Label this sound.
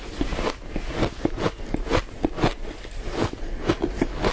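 ice chewing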